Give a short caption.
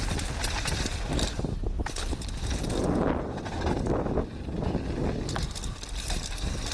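Downhill mountain bike ridden fast down a gravel trail, heard from a camera mounted on the rider: steady wind rush on the microphone with tyre rumble and rattling over the loose gravel.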